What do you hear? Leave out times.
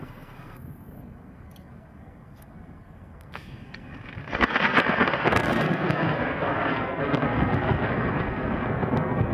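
Recorded thunder: several peals.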